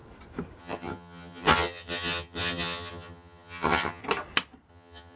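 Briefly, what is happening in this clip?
Metal parts of an old Acme No. 1 staple binder clicking and clattering as it is taken apart by hand: a few light clicks.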